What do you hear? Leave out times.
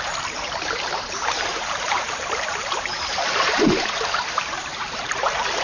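Small stone fountain: a thin stream of water pouring onto a rock in a shallow stone basin, making a steady trickling splash.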